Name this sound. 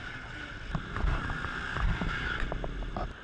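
street noise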